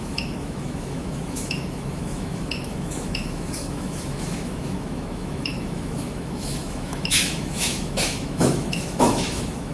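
Veterinary ECG machine giving short, faint high beeps every second or so over a steady low hum, with a handful of clicks and rustles about seven to nine seconds in.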